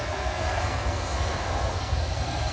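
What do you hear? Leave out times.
Boeing 747's four jet engines at takeoff power during the takeoff roll.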